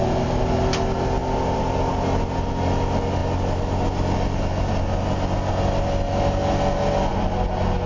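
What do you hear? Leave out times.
BMW E30 race car's engine running hard at racing speed, heard from inside the stripped, roll-caged cockpit. The engine note holds steady, with a few short dips and recoveries in pitch.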